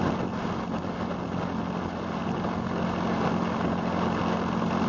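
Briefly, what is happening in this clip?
Motorcycle engine running at a steady cruise, heard from on board over wind and road noise.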